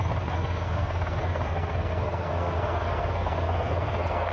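NH90 Caïman twin-turbine helicopter hovering: a steady rotor and turbine noise with a strong, even low drone that does not change.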